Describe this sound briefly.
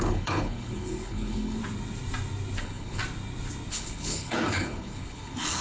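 Kitchen clatter: a wooden spoon knocking a few times against a plastic bowl.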